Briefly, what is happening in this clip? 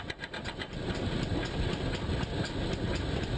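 GWR pannier tank steam locomotive running along the line, picked up by a camera fixed to its front: a steady running noise.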